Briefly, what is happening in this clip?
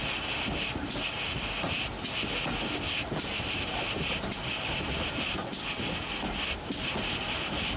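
Riding in a carriage behind Great Western small Prairie tank locomotive 5521 on the move: steady train running noise with repeated clicks of the wheels over rail joints.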